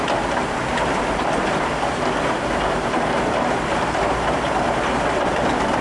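Heavy rain falling, with many individual drops tapping sharply against a window pane. The rain sound grows louder and fuller near the end.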